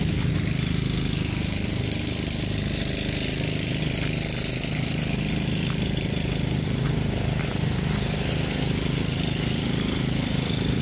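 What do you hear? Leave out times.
Petrol lawn mower engine running steadily, a continuous low drone with a few faint clicks over it.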